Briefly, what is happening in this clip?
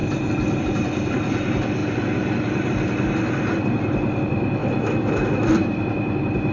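Metal lathe running steadily under power, a steady hum with a high, even whine above it, while it turns a brass rod being cut to length.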